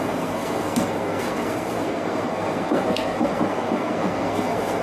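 Cloth rag rubbing and wiping over the metal front panel of an AKAI GX-215D reel-to-reel tape deck, with a few light knocks and clicks about half a second in and again around the middle, over a steady background hum.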